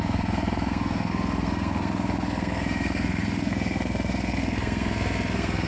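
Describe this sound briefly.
Small gasoline engine running steadily, with a constant low hum and no change in speed.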